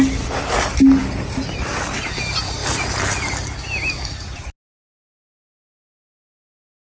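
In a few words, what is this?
knock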